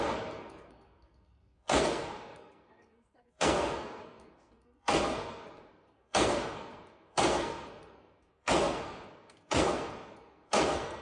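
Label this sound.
gunshot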